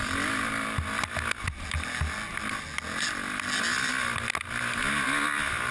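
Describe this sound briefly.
Dirt bike engine heard from on board, revving up and down as the rider works the throttle over a rough trail and hill climb, with many sharp knocks from the bumps.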